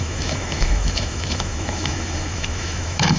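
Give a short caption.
Hand nut driver turning screws into the clear cover of a dry vacuum pump: faint, evenly spaced ticking.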